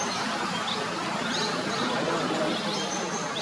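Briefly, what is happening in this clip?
Forest ambience: a steady background hiss with scattered short bird chirps and whistles throughout.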